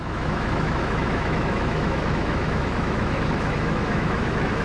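Speedboat engine running, with wind and water rushing over the microphone: a loud, steady roar with a heavy low rumble that comes in suddenly just after the start.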